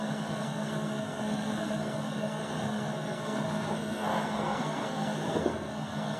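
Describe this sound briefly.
A passenger train running along the main line, heard from its front cab: steady rolling noise from the wheels on the rails, with a constant low hum and a higher hum.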